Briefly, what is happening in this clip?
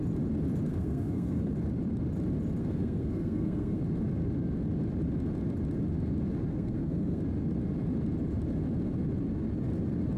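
Boeing 767 cabin noise at takeoff thrust, heard from a window seat over the wing: a loud, steady low rumble of the jet engines and airflow through the takeoff roll and lift-off.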